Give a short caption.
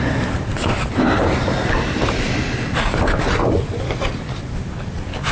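Pages of a hardcover picture book being turned one after another: soft paper rustling with a few sharp page flaps.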